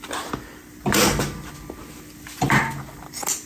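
Three sharp mechanical clacks, each trailing off in a short hiss, from handling work at a cylinder-bed industrial sewing machine: the first about a second in, the last two close together near the end. The machine is not stitching.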